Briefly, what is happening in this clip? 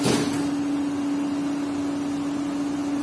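Inside a stationary MRT train car.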